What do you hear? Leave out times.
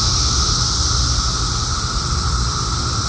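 Chorus of cicadas calling in the woods.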